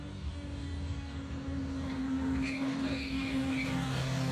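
A pickup truck's engine held at high revs during a burnout, with tyres squealing from about two seconds in.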